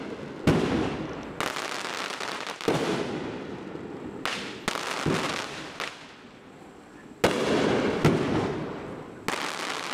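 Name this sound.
fireworks cake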